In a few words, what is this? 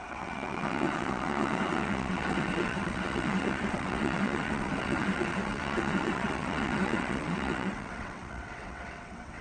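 railroad crossing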